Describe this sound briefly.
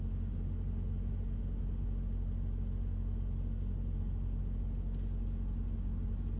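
Heavy truck diesel engine idling steadily, a constant low rumble, with a few sharp clicks from hands working in the engine bay.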